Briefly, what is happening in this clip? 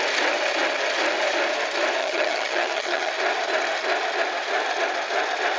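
Novelty steam-locomotive alarm clock going off.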